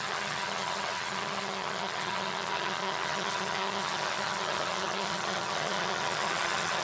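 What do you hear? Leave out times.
Self-propelled forage harvester chopping a standing cereal crop for whole-crop silage: its engine and chopping gear run with a steady hum and whine over a broad rushing noise. It grows louder as the machine comes closer, and the tractor towing the trailer alongside runs with it.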